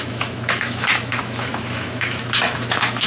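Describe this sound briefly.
Plastic and cardboard toy packaging crinkling and clicking in hand as a doll is unpacked from its box, with irregular sharp crackles throughout. A steady low hum sits underneath.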